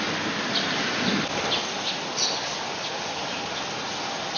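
Steady rain falling, with a few short bird chirps now and then.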